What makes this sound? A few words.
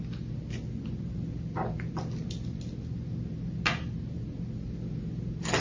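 lock cylinder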